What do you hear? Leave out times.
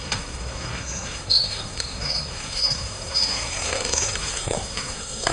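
Night forest-and-pond nature ambience.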